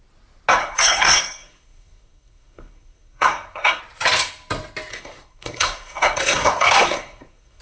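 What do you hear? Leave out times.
Dishes and cutlery being washed by hand, clinking and knocking against each other in irregular clusters, some strikes with a short ring.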